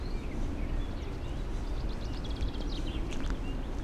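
Songbirds chirping in floodplain woodland, with a fast trill of repeated notes about two seconds in, over a steady low rumble.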